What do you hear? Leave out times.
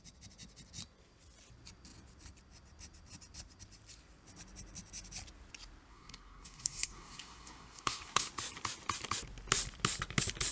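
A hand blade scraper scraping old grease and grime off an aluminium engine crankcase in short, scratchy strokes.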